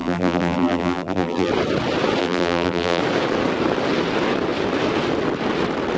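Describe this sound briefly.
Wind buffeting the camera's microphone: a loud, unbroken rumbling rush that flickers in strength.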